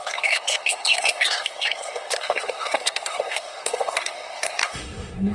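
Scissors snipping through upholstery fabric in a run of short, irregular cuts.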